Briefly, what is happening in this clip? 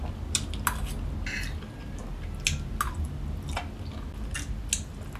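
A person quietly chewing a mouthful of egg fried rice, with soft wet mouth sounds and scattered sharp clicks.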